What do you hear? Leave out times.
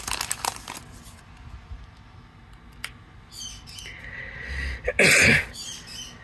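Die-cut paper pieces and cellophane packets rustling and crinkling as they are handled and sorted, in scattered short bursts with light clicks.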